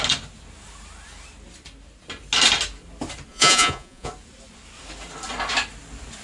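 Cloth rustling and brushing on a cutting table as a trouser piece is turned over and smoothed, in about five short swishes, with one sharper knock a little past the middle.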